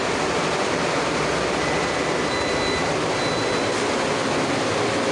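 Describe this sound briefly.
Steady rushing of the cooling fans of running solar inverters, with a faint high whine that comes and goes.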